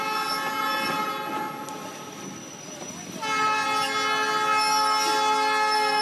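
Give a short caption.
Train air horn sounding for a road crossing.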